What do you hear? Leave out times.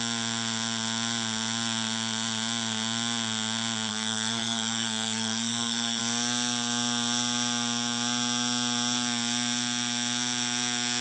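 PAW 80 BR C 0.8cc ball-raced, Schnuerle-ported model diesel engine running steadily and driving a propeller, with a buzzing, even note.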